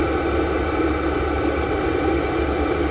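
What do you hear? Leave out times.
VEVOR 8 kW 12 V diesel air heater running steadily, its blower giving a constant whir with several held tones that sounds just like air blowing, nice and quiet.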